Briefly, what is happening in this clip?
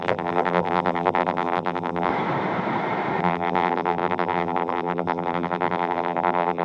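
BR (NER) J72 0-6-0 tank engine No. 69023 working a train of coaches past.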